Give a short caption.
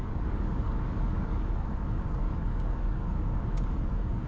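Opel Omega B 2.2 four-cylinder engine and tyre and wind noise, heard from inside the car cruising on a motorway: a steady hum over road roar.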